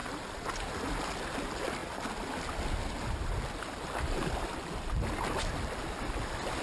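Calm sea washing gently over shallow rocks as a low, steady wash, with a few faint clicks and a soft low bump about five seconds in.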